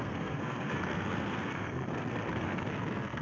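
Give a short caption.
Small Chinese motorcycle riding at steady speed: wind rushing over the microphone with the engine running underneath, a steady, even noise.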